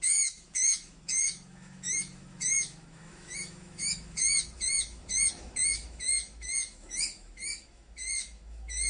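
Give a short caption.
Budgerigar screeching over and over while held in the hand.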